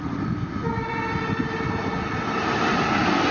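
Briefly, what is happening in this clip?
Indian Railways express train running past, its wheels clattering over the rail joints.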